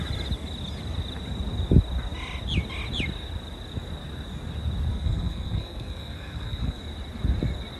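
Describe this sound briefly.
Insects trilling in one steady, high, even tone.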